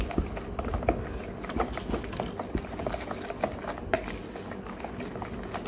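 A runny mixture of water, oil and yogurt with flour being stirred by a gloved hand in a plastic bowl, giving irregular wet clicks and squelches against the plastic.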